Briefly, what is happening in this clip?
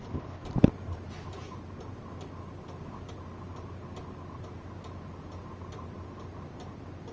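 Black Forest cuckoo clock ticking steadily.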